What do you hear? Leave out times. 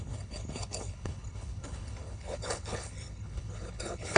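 Knife scraping along the body of a whole kutlak fish on a stone slab, in uneven rasping strokes.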